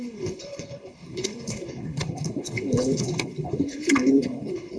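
Domestic pigeons cooing in a nest box: a steady run of low coos that rise and fall in pitch. A few sharp clicks cut through, the loudest about four seconds in.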